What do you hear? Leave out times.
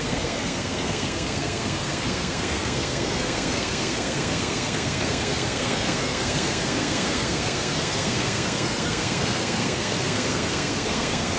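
Waterfall pouring down into a rocky gorge and stream: a steady, even rush of falling water.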